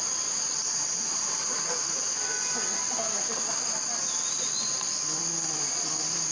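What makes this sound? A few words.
insects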